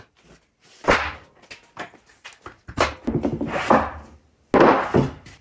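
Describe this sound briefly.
An irregular series of wooden knocks and clunks: boards and bar clamps being set down and handled on a wooden workbench.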